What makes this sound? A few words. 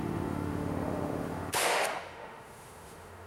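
revolver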